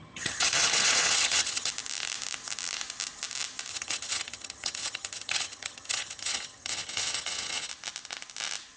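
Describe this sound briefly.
Wire-feed welder arc crackling as bolts are welded onto the ends of steel pipe, in three separate welding runs, the last one more broken and sputtery.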